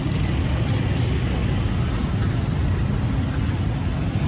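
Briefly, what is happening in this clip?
Steady low rumble of motor traffic on a busy street, even throughout with no distinct pass-by or sharp sound.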